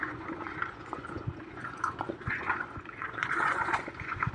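Electric scooter rolling fast over a dirt and leaf-covered forest trail: irregular crackling and crunching from the tyres, with scattered small clicks and knocks. The noise swells briefly about three seconds in.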